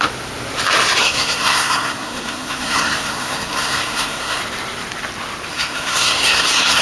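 Paper tissue rustling and crinkling as it is picked up, folded and dabbed on a small curtain pole to wipe off excess wood dye, in several separate handling bouts. Near the start, two light taps as the paintbrush is set down on the table.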